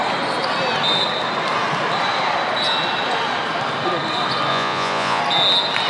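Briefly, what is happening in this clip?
Busy hall of many voices at a volleyball tournament.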